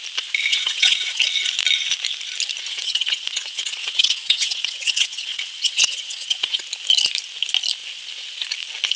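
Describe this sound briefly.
Close-miked ASMR eating sounds: a dense run of small clicks and crackles from chewing, broken by a few sharper clinks of a fork on a glass plate.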